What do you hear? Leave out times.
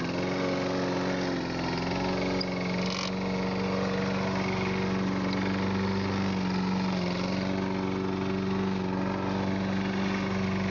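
Walk-behind gas lawn mower's small single-cylinder engine running at a steady speed as it mows through thick clumps of grassy plants, the pitch dipping briefly under load a couple of times.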